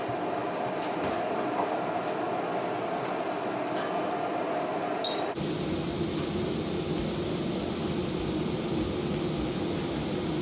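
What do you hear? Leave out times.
Induction hob running two cooking zones at full power.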